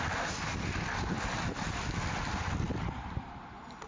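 A pack of road-racing bicycles rushing past close by on a concrete path, their tyres hissing, with wind buffeting the microphone. The sound dies down after about three seconds as the last riders go by, then cuts off abruptly.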